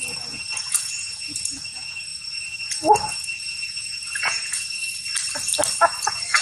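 Young long-tailed macaques giving short, high squeaks and calls: one loud call about three seconds in, then a quick run of squeaks in the second half, over a steady high-pitched drone.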